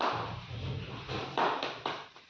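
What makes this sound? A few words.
taps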